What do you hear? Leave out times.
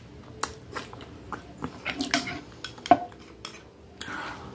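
A metal spoon scraping and clinking against a small glass dessert bowl while the last of the dessert is scraped up: a series of short, sharp clicks at uneven intervals.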